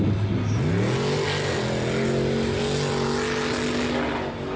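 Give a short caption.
Mud truck engine revving hard as the truck ploughs through a mud pit.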